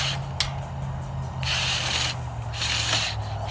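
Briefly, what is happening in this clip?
Cordless drill running continuously as it drives a fastener into a steel treestand tower frame, with a rasping noise on top.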